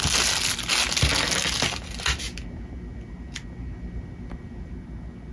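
Plastic packaging crinkling as it is handled, with one sharp click about two seconds in. The crinkling stops about two and a half seconds in.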